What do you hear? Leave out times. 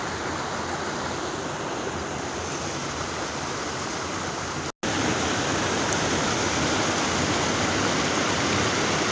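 Shallow river water rushing steadily over rocks in a riffle.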